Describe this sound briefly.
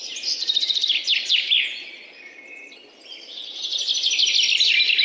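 Birds chirping, with rapid trills of repeated high notes, going on with only brief lulls.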